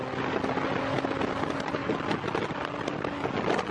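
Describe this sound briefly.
Two cars' engines run side by side at a steady cruise.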